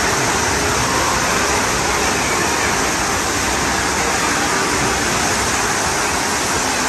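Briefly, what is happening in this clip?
Steady, even rushing noise of a large indoor water-park hall, with no distinct events.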